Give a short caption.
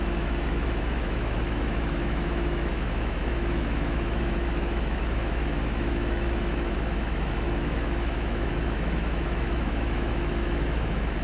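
Steady drone of propeller aircraft engines.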